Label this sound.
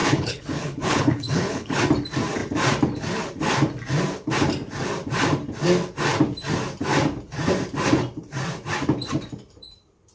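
hand saw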